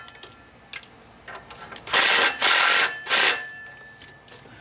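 Hand work on the metal joint of a car's exhaust pipe and catalytic converter: two short, noisy bursts a little after two seconds in, with faint metallic ringing between them.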